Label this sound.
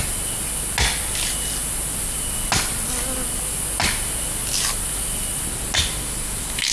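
chopping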